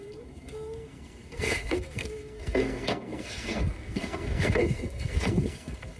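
Crunching and scraping in snow close to the microphone, with several sharp knocks, between about one and a half and five and a half seconds in.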